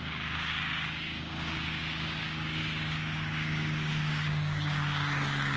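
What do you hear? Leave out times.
Car engine running steadily at speed under heavy wind rush, recorded from a camera on the hood.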